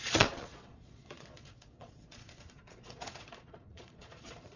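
Plastic packaging of a toilet-seal kit being opened and handled: one loud crackle about half a second in, then scattered light rustles and clicks.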